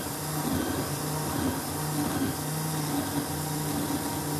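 Countertop blender motor running steadily, blending a kale and fruit smoothie, with a low hum under the whir.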